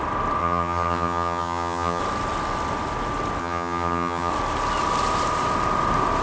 Port de Plaisance des Sablons, Saint-Malo, France - Arrival of the ferry at the Saint-Malo seaport 02
Arrival of the ferry at the Saint-Malo seaport
Nice weather, sunny, no wind, calm and quiet sea.
Recorded from the jetty with a H4n in stereo mode.
Motors from the ferry.
Machines from the ramp for passengers.
People passing by, adults and kids talking.
Ramp for passengers